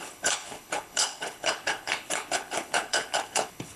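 Oiled, seasoned potato sticks tossed in a stainless steel bowl, clattering against the metal in a regular rhythm of about four knocks a second, each with a faint metallic ring.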